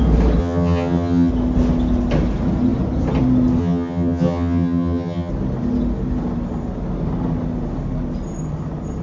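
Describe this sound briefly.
Alexander Dennis Enviro400 double-decker bus heard from inside the lower deck: the diesel engine runs low and steady.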